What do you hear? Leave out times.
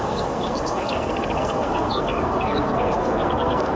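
Small birds chirping.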